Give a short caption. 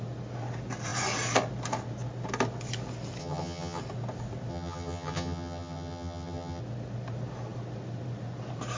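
Fiskars sliding-blade paper trimmer: its cutting head scrapes along the plastic rail through paper.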